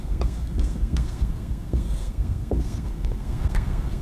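Dry-erase marker writing on a whiteboard: faint, scattered squeaky strokes and small taps as figures are drawn.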